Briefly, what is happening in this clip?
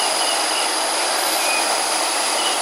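Outdoor ambience: a steady, high insect drone over an even background hum, with small birds chirping on and off.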